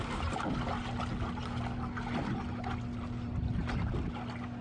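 Garden hose running water into a plastic kiddie pool, a steady trickling and pouring, with Labrador puppies splashing as they wade and snap at the stream several times.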